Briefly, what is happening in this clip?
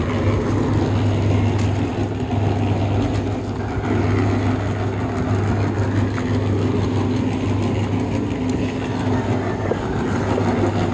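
Portable drum concrete mixer running steadily.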